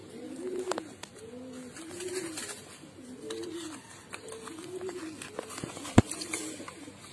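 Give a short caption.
Domestic fancy pigeons cooing.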